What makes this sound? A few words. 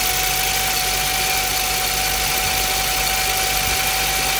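car engine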